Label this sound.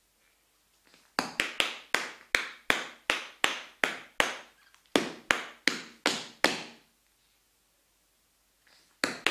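tap shoes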